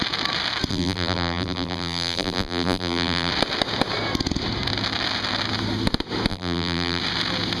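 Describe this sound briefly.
Aerial fireworks bursting overhead: many sharp bangs and crackles, some in quick clusters, over a steady low rumble.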